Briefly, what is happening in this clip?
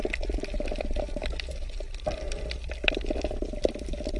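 Underwater sound of water picked up by the camera: a steady low rumble with many small crackling clicks.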